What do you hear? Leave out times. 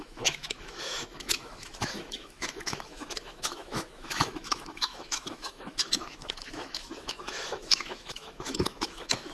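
Close-up sounds of people eating thin pancakes rolled around meat: chewing and biting, with many small wet mouth clicks.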